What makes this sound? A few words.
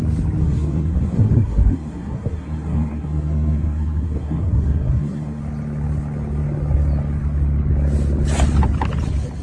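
boat motor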